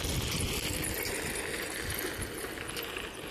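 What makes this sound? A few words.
ambient noise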